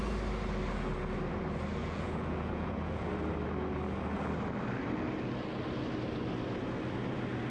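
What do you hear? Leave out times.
Jet ski engine running steadily at cruising speed, with wind rushing over the microphone.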